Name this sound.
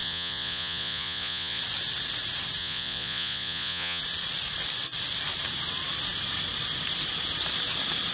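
insects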